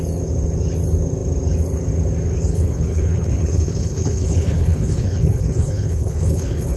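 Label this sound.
hum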